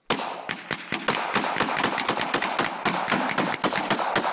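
.40-caliber pistols fired rapidly by two shooters at once, starting about half a second in: a fast, uneven string of shots, about six a second.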